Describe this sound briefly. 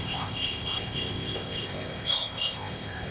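Road traffic noise from slow-moving cars and motorbikes, a steady low rumble, with indistinct people's voices in the background.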